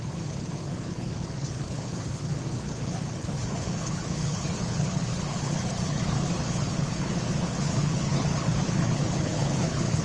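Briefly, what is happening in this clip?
Steady low outdoor rumble with a faint hiss above it.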